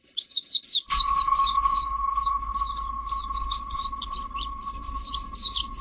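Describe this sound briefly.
Small birds chirping.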